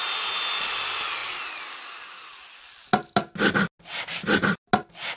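Woodworking power tool running with a steady whine, then spinning down, its pitch falling as it fades over about a second and a half. In the second half comes a quick, uneven run of short sharp knocks.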